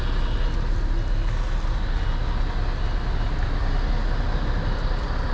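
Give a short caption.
Steady low rumble of an idling truck diesel engine, with an even background hiss.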